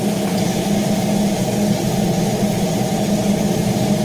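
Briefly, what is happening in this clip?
Kitchen range hood exhaust fan running steadily, a constant hum with a fixed pitch.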